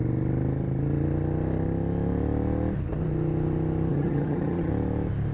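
Honda VTR V-twin sportbike engine accelerating through the gears, its pitch rising steadily and dropping at upshifts about two and a half seconds in and again near the end.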